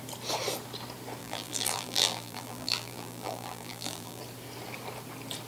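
Korean instant ramen noodles being eaten: soft chewing and slurping, a scattering of short, faint mouth sounds.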